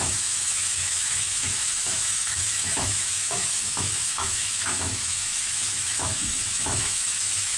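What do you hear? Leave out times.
Sliced zucchini, carrots and broccoli sizzling in a frying pan over a gas flame: a steady frying hiss, with irregular scrapes and taps of a wooden spatula stirring the vegetables against the pan.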